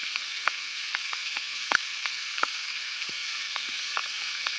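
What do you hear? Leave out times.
Rain falling on a creek and the leaves around it, a steady hiss with scattered drops ticking.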